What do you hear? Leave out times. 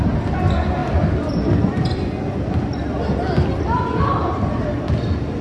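Basketball dribbled on a hardwood gym floor, bouncing now and then, over the chatter of spectators in a large, echoing gym.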